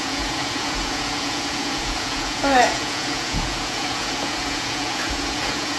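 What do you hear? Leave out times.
Steady low hum of room noise, like a fan or air conditioning.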